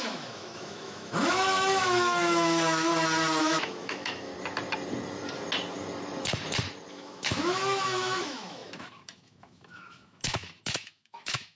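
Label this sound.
nail gun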